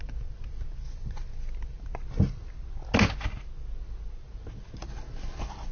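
Art supplies being handled on a paper sketchbook: faint taps and rustles, a soft knock about two seconds in and a sharper, louder clack about a second later.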